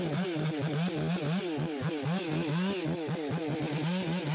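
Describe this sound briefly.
Stihl MS661 two-stroke chainsaw limbing a felled white fir, its engine pitch rising and falling constantly as the throttle is worked from branch to branch.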